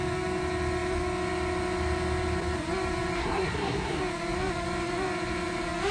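DJI Mini 2 SE drone's propellers whining as it hovers, holding a steady pitch that wavers briefly a few times as it adjusts, then rising in pitch and getting louder near the end.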